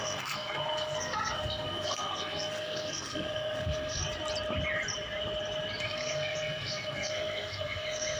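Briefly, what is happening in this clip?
Many small birds chirping and twittering, with a steady thin tone running under them.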